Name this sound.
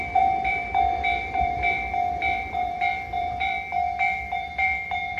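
level crossing bell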